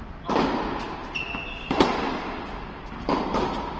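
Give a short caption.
Tennis balls struck by rackets and bouncing on an indoor hard court.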